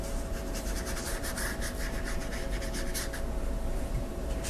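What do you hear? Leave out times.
Watercolor brush stroking on watercolor paper, a soft irregular brushing with small taps, over a faint steady hum.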